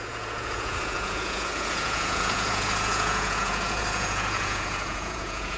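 Snowplow truck's engine running as it drives past: a low steady hum under a broad hiss that grows louder to about halfway, then fades.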